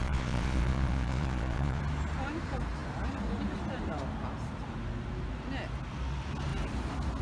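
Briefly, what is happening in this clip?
Street traffic noise from cars and vans passing on town roads, in several short clips joined by abrupt cuts and louder after the first cut.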